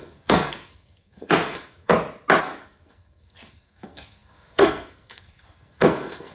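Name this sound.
knife chopping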